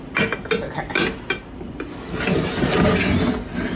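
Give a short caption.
A lidded casserole dish being pushed onto the wire rack of a countertop oven: a few sharp clinks and knocks.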